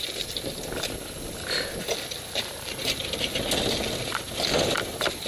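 Motorcycle tyres rolling slowly over a gravel and dirt path with the engine silent, giving faint crackling and scattered ticks that come more often near the end.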